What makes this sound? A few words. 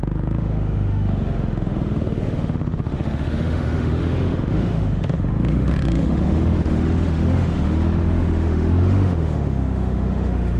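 ATV engine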